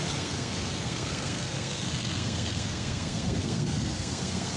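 Busy street traffic: a steady rumble of motorbike and auto-rickshaw engines, briefly louder about three and a half seconds in.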